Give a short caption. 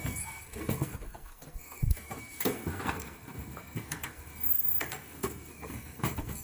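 Automatic N95 cup mask making machine running: a steady clatter of clicks and knocks from its pneumatic mechanisms.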